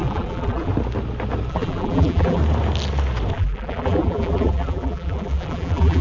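Infiniti QX55's turbocharged four-cylinder engine running under throttle as the SUV crawls up a loose dirt slope, with tyres crunching and popping over gravel and stones. Wind buffets the microphone, and the engine drone eases off briefly about three and a half seconds in.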